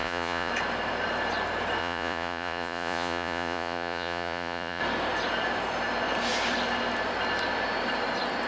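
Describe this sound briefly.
F40PH-2 diesel locomotives running steadily with their two-stroke EMD engines as a long passenger train pulls slowly out, with light clicking of wheels over rail joints and switches.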